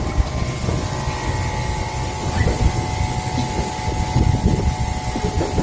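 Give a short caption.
Water running from a shower hose over a wet cat, with a steady machine hum underneath and irregular soft knocks and splashes as the cat is handled and rubbed.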